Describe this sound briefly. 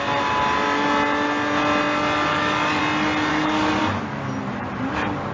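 BMW M4 GT4 race car's twin-turbocharged straight-six engine at full speed, heard from inside the cockpit. The engine note climbs steadily through the revs and drops at each gear change, several times.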